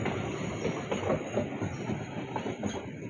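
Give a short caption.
Passenger train rolling past, its wheels clattering steadily over the rail joints.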